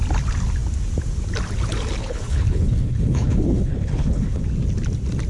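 Double-bladed paddle strokes dipping and splashing beside an inflatable Varvar-340 kayak, a splash every second or so, over a steady low rumble of wind on the microphone.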